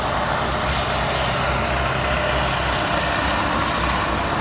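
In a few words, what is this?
jet engine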